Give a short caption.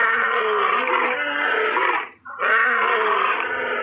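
A big cat growling and roaring over and over.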